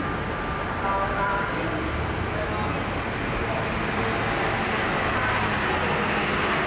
Cianjin District - Garbage truck arrived
Garbage truck arrived, Sony ECM-MS907, Sony Hi-MD MZ-RH1
高雄市 (Kaohsiung City), 中華民國, 29 March